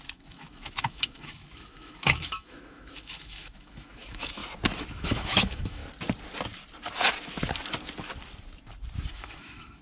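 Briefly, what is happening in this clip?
Irregular jangling and rattling of small metal objects, with scrapes and a few sharp knocks.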